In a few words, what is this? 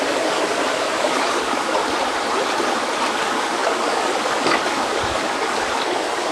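running water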